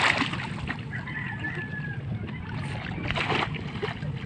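Water splashing as a child kicks in shallow sea water at the start, then a distant rooster crowing once for about a second, over a steady low background.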